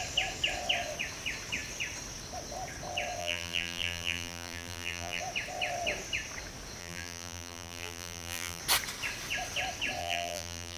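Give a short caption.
Outdoor nature ambience: a steady high insect drone.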